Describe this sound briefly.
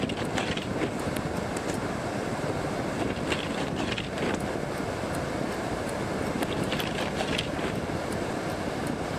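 Steady rushing road and wind noise from a vehicle driving through a blizzard on snow-covered roads, with scattered short high crackles.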